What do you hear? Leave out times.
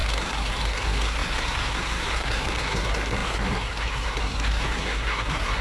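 Heavy truck diesel engine running steadily at low revs, a dense low rumble, as the truck is pulled along on a tow chain.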